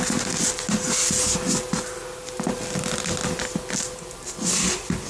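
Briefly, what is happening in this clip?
Irregular soft knocks, taps and rustling from a toy baby doll being handled and moved about on a wooden floor close to the microphone, over a faint steady hum.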